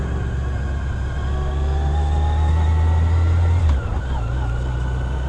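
Touring motorcycle engine running under way. Its note climbs as the bike picks up speed, breaks briefly a little after three and a half seconds in, then pulls on steadily.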